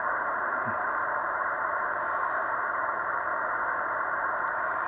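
Steady hiss of static, muffled with no highs, unchanging throughout.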